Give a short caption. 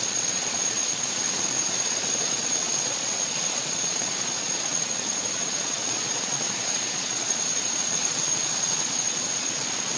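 Presidential helicopter running on the ground with its main rotor turning: a steady rush of engine and rotor noise with a constant high whine above it.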